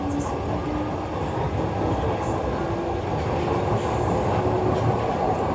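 Glasgow Subway train running in the tunnel, heard from inside the carriage: a steady low rumble of wheels on rail with a faint motor whine that slowly rises in pitch as the train gathers speed, growing gradually louder.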